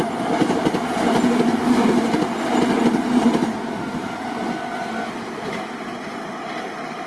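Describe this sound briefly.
Toei Subway 5300 series electric commuter train passing close by.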